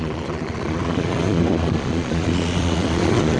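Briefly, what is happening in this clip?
Small motorcycle engine running while riding along a road, with road and wind noise.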